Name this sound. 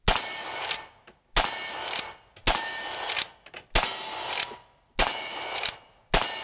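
rifle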